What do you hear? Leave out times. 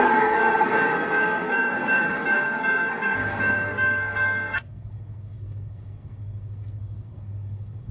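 A Union Pacific freight train's diesel locomotives receding: a steady engine drone with pulsing wheel clatter, slowly fading.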